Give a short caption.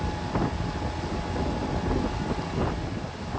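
A yacht under way: its engine runs steadily under a rushing wind-and-water noise.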